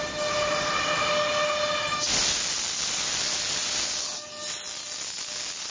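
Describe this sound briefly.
CNC router spindle running and cutting a melamine sheet: a steady whine of several tones over the cutting noise.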